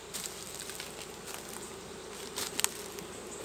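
Western honey bees (Apis mellifera) humming steadily around an opened hive. A few sharp clicks and scrapes of a metal hive tool prying frames in the wooden box, the loudest about two and a half seconds in.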